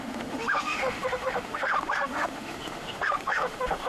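African geese honking in short, irregularly repeated calls, mixed with clucking from a flock of Niederrheiner and Bielefelder chickens.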